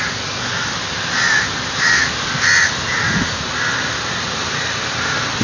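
A crow cawing: a run of short caws a little over one a second, loudest in the middle of the run.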